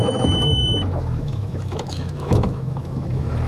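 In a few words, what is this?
outboard motor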